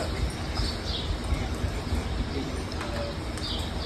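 Outdoor background: a steady low rumble with a few faint, short bird chirps, one about a second in and one near the end.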